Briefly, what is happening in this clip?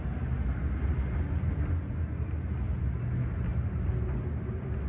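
MTR Tsuen Wan line M-train, a Metro-Cammell electric multiple unit, pulling out of an underground platform, its carriages passing close by with a loud, steady low rumble of wheels on rails.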